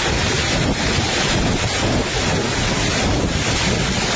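Typhoon wind and driving rain, a loud steady rush with wind buffeting the microphone.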